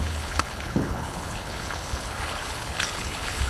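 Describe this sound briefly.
Squid frying in olive oil, garlic and butter in a cast-iron skillet, a steady sizzle with a spatula stirring and scraping the pan now and then.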